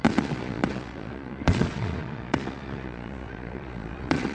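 Aerial firework shells bursting: about seven sharp bangs at irregular intervals, two in quick succession near the start and the loudest a little under two seconds in.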